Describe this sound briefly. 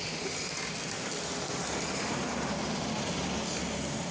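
A Toyota Chaser slowly towing a cart of roped logs on small skateboard and furniture wheels over asphalt.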